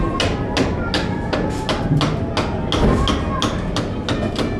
Biet Yisrael, Jerusalem - Children studying in Cheder
A small alley. Sound from window of children studying in Cheder and while glazier is crumbing a broken window above. Uploaded by Josef Sprinzak.
March 2015